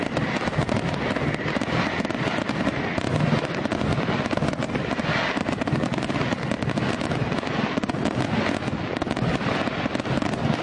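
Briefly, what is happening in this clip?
Fireworks display: a dense, continuous barrage of crackling and popping bursts.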